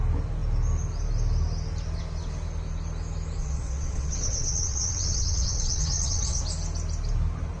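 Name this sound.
bird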